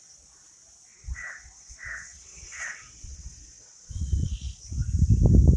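A crow cawing three times, short calls spaced under a second apart; from about four seconds in, a loud low rumbling noise takes over.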